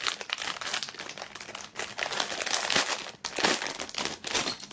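Small clear plastic bag crinkling as it is handled and opened, a continuous irregular crackle with a brief lull a little past the middle.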